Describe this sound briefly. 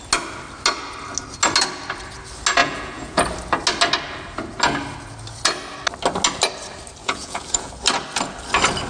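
Metal clinks and clicks of a coil spring compressor's plates and threaded rod being fitted up inside the front coil spring of a GMT400 Chevy truck. The clicks come irregularly.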